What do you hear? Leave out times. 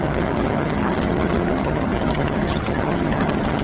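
Steady rushing noise of an e-bike riding on a wet road: wind across the microphone and tyres on wet pavement, with a faint steady hum underneath.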